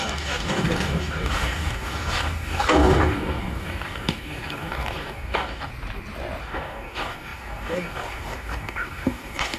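Indistinct voices with one short, loud shout about two and a half seconds in and a few sharp clicks, over a low steady rumble.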